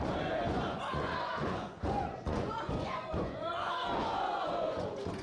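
Repeated thuds of wrestlers hitting the ring canvas, mixed with shouts and yells from the wrestlers and the ringside crowd. A long falling shout comes about three and a half seconds in.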